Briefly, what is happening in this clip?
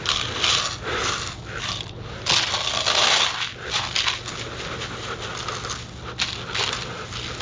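Granular bonsai soil poured from a plastic jug into a plastic seed tray.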